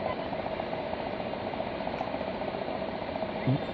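Steady background hum with a thin constant whine running through it, with a brief low sound near the end.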